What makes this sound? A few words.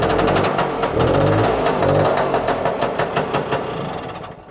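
scooter engine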